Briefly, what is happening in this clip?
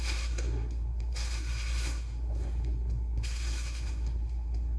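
Countertop electric oven's mechanical timer knob being turned: a rasping, ratcheting clicking in three spells.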